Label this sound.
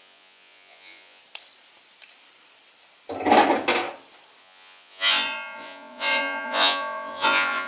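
spoon on wok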